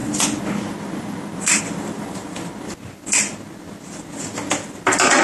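Small scissors snipping through flattened plastic tubing: single sharp clicks about every second and a half, then a quick, louder cluster of clicks near the end.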